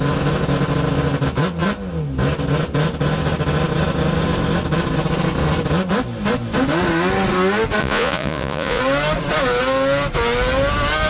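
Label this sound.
rotary engine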